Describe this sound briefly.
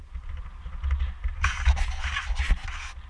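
Mountain bike riding down a dirt trail, heard from a camera on the rider: a constant low rumble of wind and trail bumps on the microphone, with the rattling and crunching of the bike and its tyres.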